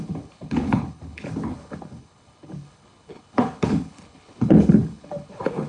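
A kitten scampering and pouncing on a wooden floor while chasing a feather teaser wand: a run of quick thumps of paws on the floorboards, a short pause, then two louder thuds about three and a half and four and a half seconds in.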